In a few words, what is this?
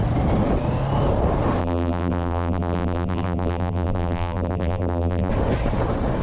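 motorcycle engine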